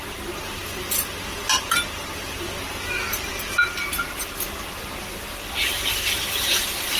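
Kitchen utensils clinking: a few sharp clinks, the loudest about four seconds in with a short ringing tone, then a short scratchy noise near the end.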